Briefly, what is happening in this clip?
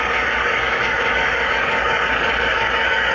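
HO scale model diesel locomotive's onboard sound.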